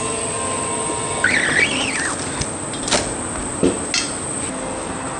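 Hand-operated screen-printing press: a rubber squeegee drags across the inked screen mesh with a squeaky sliding sound, then the metal press and screen frame clack sharply three times as the screen is lifted. A thin steady high whine runs underneath.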